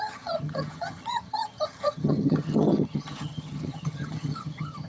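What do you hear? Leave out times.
American Akita puppies whimpering and squealing in many short, high-pitched whines that come in clusters.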